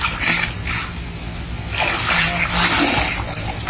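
Shallow pond water splashing and sloshing as a cast net is hauled in by its rope, in a few separate splashes, the loudest about three seconds in.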